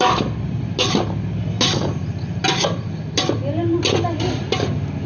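Metal spoons knocking and scraping against a large metal bowl while stirring a heap of dry spice powder, with a sharp clink about every three-quarters of a second.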